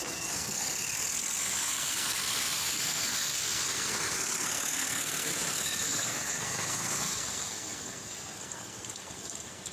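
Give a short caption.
Vehicles passing on a road, each swelling and fading.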